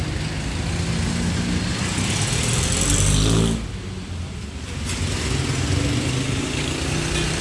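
Motor vehicle engines running in street traffic. About two and a half seconds in, one vehicle revs up loudly with its pitch rising, then its sound drops away suddenly.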